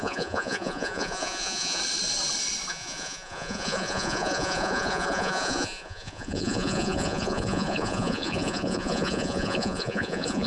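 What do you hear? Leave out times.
Scuba diver breathing through a regulator underwater: a hiss on each inhale and a long bubbling rush of exhaust bubbles on each exhale, about four breaths.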